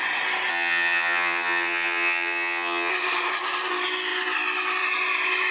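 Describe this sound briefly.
HO-scale MTH Clinchfield Challenger model locomotive and its passenger cars running along the track: a steady mechanical running noise that grows louder as the train approaches.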